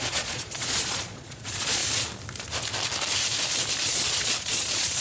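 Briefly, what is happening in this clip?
Dry cement powder and small lumps shaken through a plastic colander and pouring into a plastic basin.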